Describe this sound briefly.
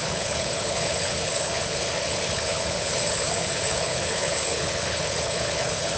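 Claas Lexion combine harvester running steadily while cutting and threshing rice, its engine and machinery making a continuous mechanical noise with a faint high whine. It grows slowly louder as the machine comes closer.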